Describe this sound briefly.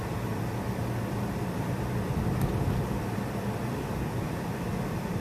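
Car cabin noise from engine and tyres while driving on a boulevard.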